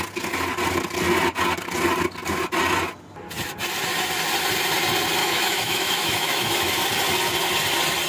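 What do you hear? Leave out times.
Lathe gouge cutting into a large jackfruit-wood blank spinning on a wood lathe: a continuous rough shaving noise.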